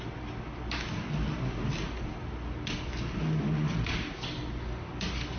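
A handful of short sharp clicks and knocks, about one a second, from a crisp-crusted, freshly baked focaccia being broken and handled.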